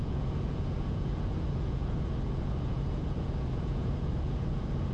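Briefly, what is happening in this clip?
Helicopter running steadily: a loud, even drone of engine and rotors with a low hum that does not change.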